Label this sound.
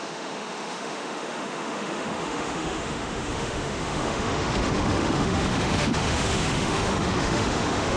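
ocean waves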